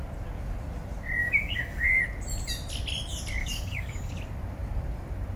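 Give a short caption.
Songbirds singing.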